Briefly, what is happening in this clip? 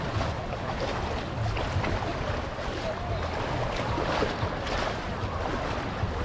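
Small waves lapping and washing in shallow water at the shoreline, close to the microphone, with a steady rumble of wind on the microphone.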